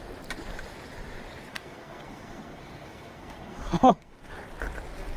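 Small waves washing and splashing against jetty rocks, with wind on the microphone and a few light clicks. About four seconds in, a short shout with a rising and falling pitch is the loudest sound.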